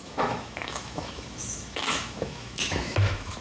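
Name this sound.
soda can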